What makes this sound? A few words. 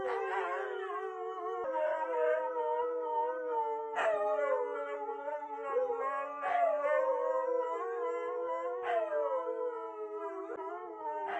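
dog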